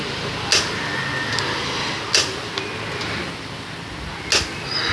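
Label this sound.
throttle housing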